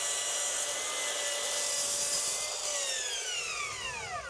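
Bosch PROFACTOR 18V cordless 12-inch glide miter saw's brushless motor at speed level 1, one step above eco mode, with the blade cutting through a 2x12: a steady whine over a rush of cutting noise. The cutting noise stops a little under three seconds in, and the whine then falls in pitch as the blade spins down.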